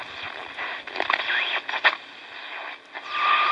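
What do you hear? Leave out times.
1970 Hitachi Hi-Phonic WH-888R portable radio being tuned across the shortwave band. Its speaker gives hiss and crackle of static with scattered clicks.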